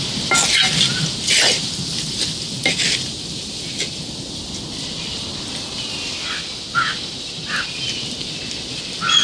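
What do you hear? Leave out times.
Chicken pieces frying in masala in a wide metal pan over a wood fire, sizzling steadily, while a wooden spatula stirs and scrapes the pan.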